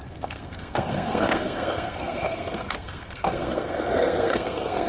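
Skateboard on concrete: the wheels' rough rolling noise, broken by about five sharp clacks of the board hitting the concrete, the loudest about half a second in and about three seconds in.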